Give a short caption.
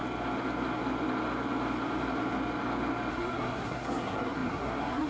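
Metal lathe running with the spindle in low range at about 115 rpm.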